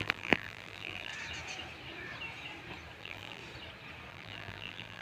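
Rural outdoor ambience with many small birds chirping. A few sharp clicks come in the first half second and another near the end.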